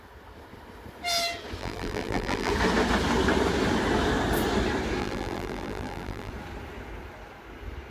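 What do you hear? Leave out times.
A 2M62U two-section diesel locomotive passes close by, its two-stroke diesel engines rumbling and its wheels clattering over the rails.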